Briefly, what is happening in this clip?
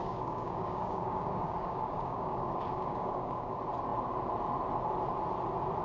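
Steady road and tyre rumble inside the cabin of a Tesla Model Y Performance, an electric car with no engine note, cruising at about 67 km/h.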